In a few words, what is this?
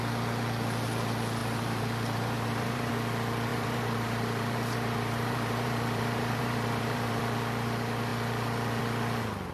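lawn mower engine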